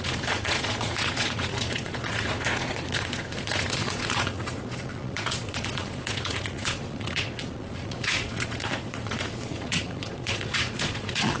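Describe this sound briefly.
Crinkling and tearing of a padded paper mailer and a clear plastic bag as they are slit with a knife and opened by hand, in scattered irregular bursts of crackle with a few sharper ticks.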